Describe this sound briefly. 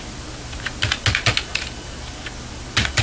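Computer keyboard typing: keys tapped in a few short runs with pauses between, as an IP address is entered.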